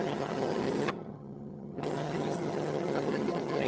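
Light propeller aircraft's piston engine and propeller droning steadily, heard from the cockpit. About a second in, the sound dulls and drops for just under a second, then comes back.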